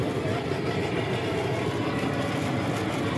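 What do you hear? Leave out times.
A handheld gas blowtorch burning steadily as it is played over cheese slices to melt them, within a steady background noise.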